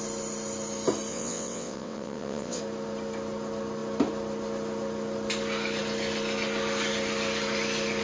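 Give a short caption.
Kitchen knife being sharpened on a motor-driven rotating whetstone: a steady motor hum under a grinding hiss from the blade on the stone.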